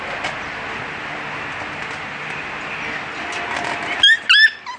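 Siberian husky letting out two short, high-pitched yelps in quick succession about four seconds in, over a steady background hiss.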